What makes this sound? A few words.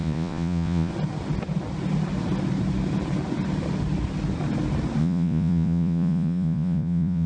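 car engine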